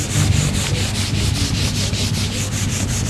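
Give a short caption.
Whiteboard duster rubbing quickly back and forth across a whiteboard as it wipes it clean.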